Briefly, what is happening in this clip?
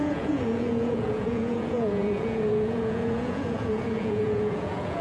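A woman's voice chanting dzikir in long, drawn-out notes through a microphone and loudspeaker.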